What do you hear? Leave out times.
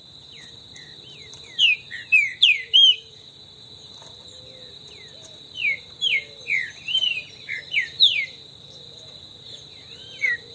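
Green-winged saltator (trinca-ferro) singing.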